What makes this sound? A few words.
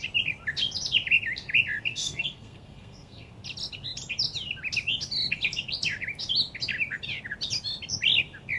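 bird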